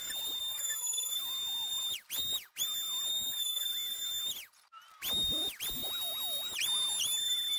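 Corded electric vibratory sander with 320-grit paper running with a steady high whine as it sands rust and flaking paint off a truck's steel roof. Its pitch dips briefly several times, and it cuts out for about half a second near the middle before starting again.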